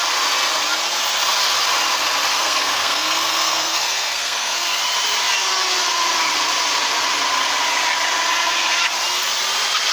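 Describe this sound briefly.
Corded electric chainsaw running and cutting into a wooden carving block, its motor whine dipping and rising in pitch as the chain bites into the wood and eases off.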